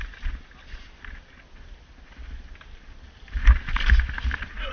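Mountain bike ridden fast down a rough muddy woodland trail, heard from a camera on the rider. Wind buffets the microphone with a steady low rumble, and the bike clatters and rattles over the ground. A burst of loud knocks and rattling comes about three and a half seconds in, as the bike hits rough ground.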